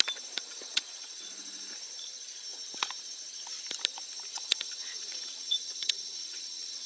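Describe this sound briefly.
Steady high-pitched insect chorus of the rainforest, with scattered sharp clicks and taps throughout.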